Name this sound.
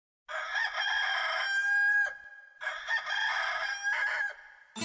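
rooster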